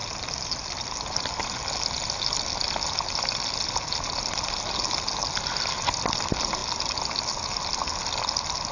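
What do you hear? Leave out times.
Crucian carp frying in plenty of oil in a pan: a steady sizzle with fine crackling, and a few sharp pops.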